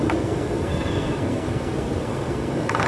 Creeky Tree Lowden Miller State Forest
A creeky pine in Lowden Miller State Forest.